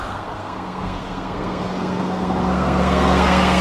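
Diesel semi-truck approaching on a highway, its engine hum coming in steady and growing louder over tyre and traffic noise about halfway through.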